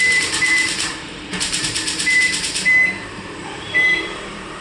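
Häfele built-in oven's touch control panel giving short high beeps, about five, as its keys are pressed. Two runs of rapid even ticking, about nine a second, fill the first three seconds.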